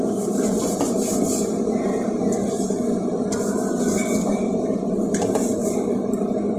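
Fingers rubbing and smearing an oil-and-flour coating around the inside of a non-stick springform cake pan, with short scratchy rubbing strokes coming and going. A steady, loud background noise runs underneath.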